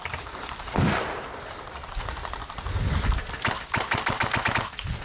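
Airsoft rifle shots: one sharp crack about half a second in, another a little past halfway, then a quick string of about nine shots in under a second.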